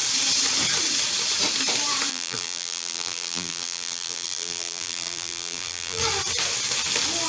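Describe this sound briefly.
Pabda fish shallow-frying in hot oil in a non-stick pan, with a steady sizzle. There are a few light knocks.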